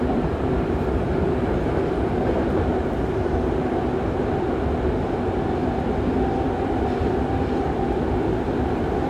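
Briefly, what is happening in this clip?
Yokohama Blue Line 3000A subway car running on its Mitsubishi GTO-VVVF drive, heard from inside the car. The inverter and traction motors whine with several tones rising in pitch as the train gathers speed.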